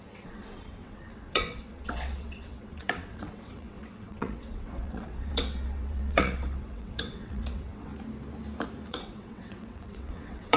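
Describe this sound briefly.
A steel spoon stirring thick wheat-flour batter with chopped vegetables in a glass bowl, clinking against the glass at irregular intervals.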